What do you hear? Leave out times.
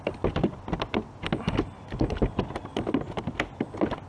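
A small bass flopping on the plastic deck of a sit-on-top kayak.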